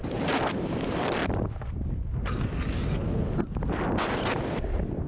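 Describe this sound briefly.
Wind buffeting the microphone, a constant low rumble.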